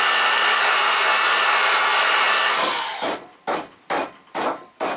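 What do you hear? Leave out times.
Power drill running steadily as its bit bores through the steel socket of a cultivator head into the wooden handle.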